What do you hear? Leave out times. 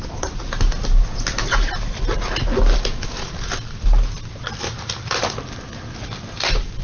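A cardboard trading-card hobby box being opened by hand: its packaging tears and crinkles in a run of irregular, faint crackles.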